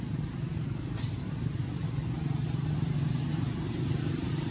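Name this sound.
engine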